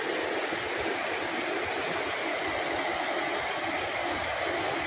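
Steady rushing of falling water from a waterfall, an even hiss and rumble that holds without a break.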